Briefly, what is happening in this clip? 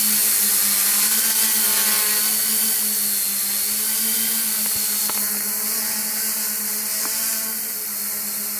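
Quadcopter with four RCMC 2826 brushless motors spinning Gemfan 9x4.7 propellers, hovering and manoeuvring: a steady buzzing drone whose pitch wavers up and down with throttle corrections.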